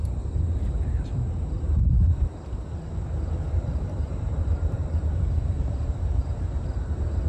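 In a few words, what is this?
jet airliner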